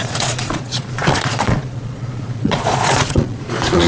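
Clear plastic card-binder sleeve pages crinkling and rustling as a page is turned, in a few short bursts: a cluster in the first second and a half and another around three seconds in.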